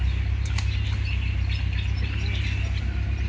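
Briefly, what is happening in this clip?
Birds chirping in short, scattered calls over a steady low hum.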